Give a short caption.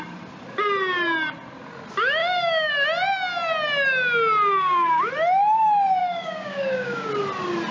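FDNY fire truck siren sounded as the rigs pull out of quarters on a run.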